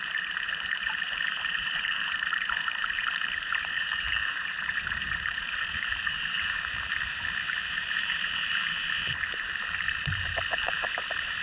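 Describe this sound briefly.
Sound recorded underwater by a GoPro in its waterproof housing: a steady muffled hiss with a few faint clicks.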